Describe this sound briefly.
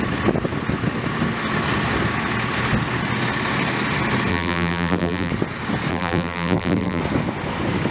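Road traffic: vehicles running and passing, with a steady engine hum underneath.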